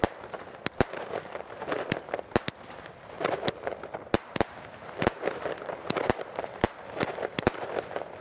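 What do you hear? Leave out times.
Bonfireworks 'Blessing Pearls' 36-shot firework cake firing shot after shot.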